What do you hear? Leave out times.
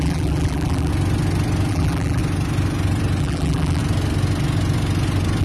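A small boat's engine running steadily under way, with the wash of water along the hull.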